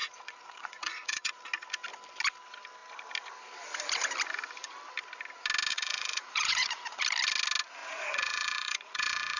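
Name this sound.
chisel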